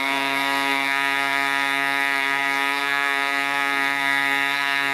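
A 1965 Mikro Std 3.5 cc model diesel engine running steadily on a test stand at about 8,800 rpm while spinning a propeller. Its pitch stays even throughout.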